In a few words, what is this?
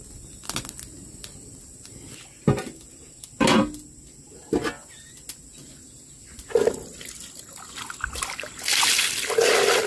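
water splashing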